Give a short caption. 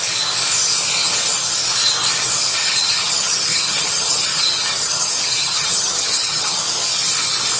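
Belt grinder running with a rusty steel saber blade pressed against its abrasive belt: a steady grinding hiss as the belt scours rust off the blade.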